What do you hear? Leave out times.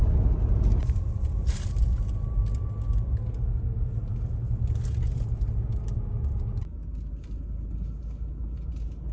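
Low rumble of a car driving, heard from inside the moving car.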